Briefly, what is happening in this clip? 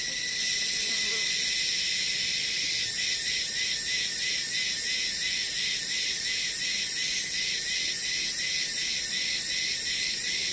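Forest insect chorus.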